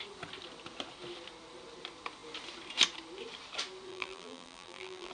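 Clicks and rustles of hands handling a cardboard box and its packed cables and paper leaflet, with one sharp click about two and a half seconds in. A faint steady hum that shifts slightly in pitch runs underneath.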